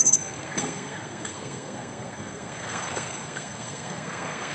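Sea surf washing in as a steady hiss that swells twice. At the very start a loud, rapid, high-pitched trill of about ten pips cuts off abruptly.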